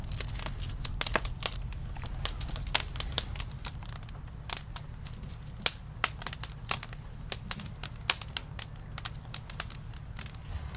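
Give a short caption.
Wood fire crackling.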